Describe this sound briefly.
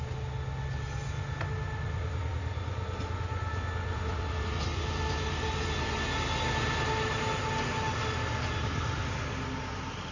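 Special express train hauled by a QSY diesel-electric locomotive pulling out of the station.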